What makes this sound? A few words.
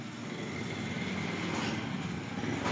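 screwdriver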